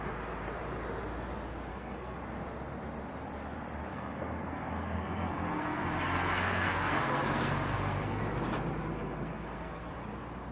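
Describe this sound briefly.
Road traffic going by steadily.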